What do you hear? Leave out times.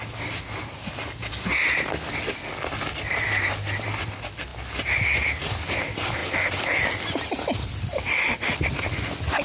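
Beagle puppies whining and yipping in short, repeated high cries.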